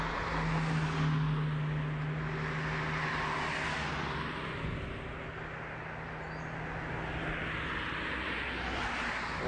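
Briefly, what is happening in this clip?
Road traffic: several cars passing one after another, their tyre noise swelling and fading.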